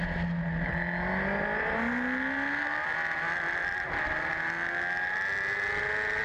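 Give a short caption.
Racing superbike engine at full race pace, heard from a camera mounted on the bike itself. Its pitch falls and climbs several times through the lap.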